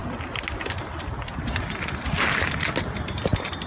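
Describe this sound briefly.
Irregular clicks, knocks and rattles of a bicycle being handled and ridden, with a handheld phone rubbing and bumping close to the microphone.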